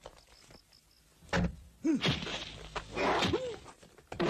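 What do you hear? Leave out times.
A fist fight.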